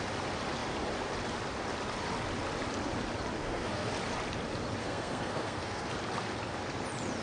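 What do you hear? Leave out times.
Passing boats' wake water rushing and splashing along the hulls, with boat engines running underneath.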